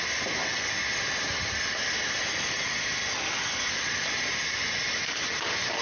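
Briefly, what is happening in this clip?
Steady hiss of oxygen flowing at 15 liters per minute from a bottle regulator into a non-rebreather mask.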